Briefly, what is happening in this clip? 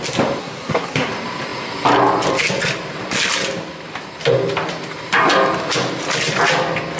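An industrial crushing machine working through material: a straining motor drone comes and goes while the material gives way in irregular cracks and snaps.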